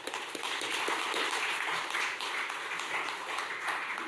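Audience applauding, starting abruptly and continuing steadily.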